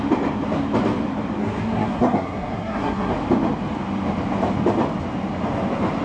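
JR East 209 series 2100 subseries electric train running at speed, heard from inside the car: a steady rumble of wheels and motors with occasional clicks of the wheels over rail joints.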